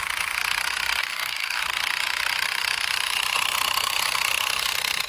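A small motor's steady buzzing rattle, with no clear pitch and a rapid flutter in its level.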